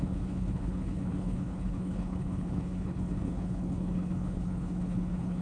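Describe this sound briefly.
Semi truck's diesel engine and road noise heard inside the cab at highway speed.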